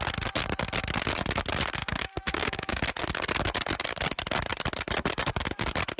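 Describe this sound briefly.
Fireworks going off, throwing sparks: a dense, continuous crackling of many small pops.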